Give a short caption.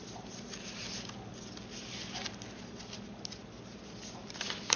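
Paper rustling and soft handling noises as the pages, tags and small cards of a handmade paper journal are lifted and turned.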